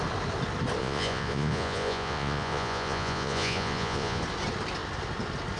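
Distant steady rumble of an Ilyushin Il-80 (Il-86VKP) airliner's four jet engines as the aircraft taxis slowly at low power.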